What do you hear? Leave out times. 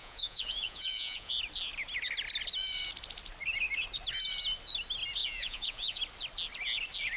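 Songbirds chirping and calling.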